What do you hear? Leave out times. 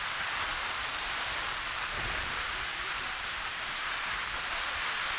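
Steady, loud rushing hiss of wind and water from a motorboat under way.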